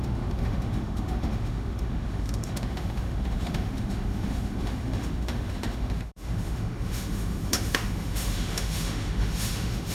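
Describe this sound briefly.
Steady low rumble of a stove under a steaming stainless steel pot of soup.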